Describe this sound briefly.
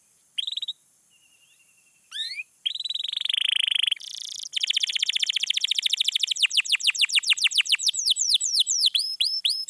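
Domestic canary singing.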